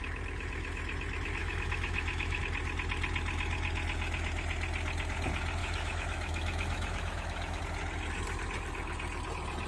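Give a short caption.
Kubota M5400 tractor's diesel engine running steadily.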